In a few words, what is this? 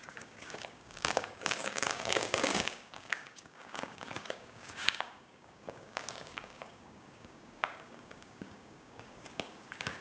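masking plastic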